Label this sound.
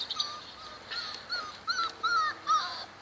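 puppy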